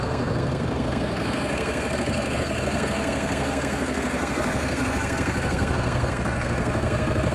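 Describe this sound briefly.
A fishing boat's engine running steadily with an even, rapid pulsing hum.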